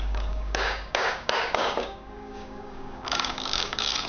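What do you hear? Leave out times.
Several bursts of rapid ratcheting clicks with short pauses between them, from a pawl-and-ratchet mechanism as the mountain bike is being taken apart.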